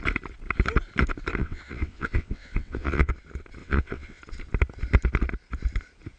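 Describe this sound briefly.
Running footsteps on a dry dirt path through grass and brush, with rustling vegetation and gear jostling against the body-worn camera.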